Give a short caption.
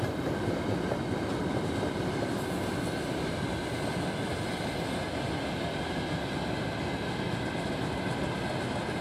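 Freight train of covered hopper wagons rolling past close by: a steady rumble of steel wheels on the rails, with a clickety-clack over the rail joints.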